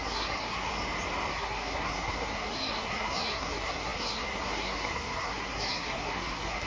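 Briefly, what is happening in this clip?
A small bird chirping repeatedly in short, high, falling notes over steady low background noise.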